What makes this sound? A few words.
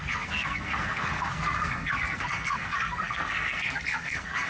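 chicken feed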